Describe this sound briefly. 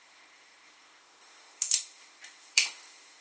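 Small pliers cracking at a plum pit's hard husk.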